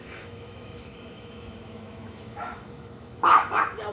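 A small dog barking: a fainter bark, then two loud barks in quick succession near the end.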